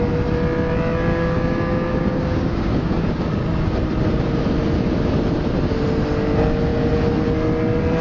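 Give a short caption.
Yamaha MT-09's inline three-cylinder engine breathing through an aftermarket replica Akrapovic exhaust, ridden at highway speed.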